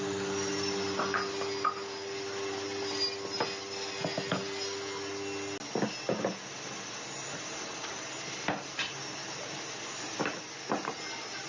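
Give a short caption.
Wooden blocks knocking and scraping against each other and a wooden workbench as they are stacked and shifted by hand, giving irregular sharp clacks. A steady hum sits underneath.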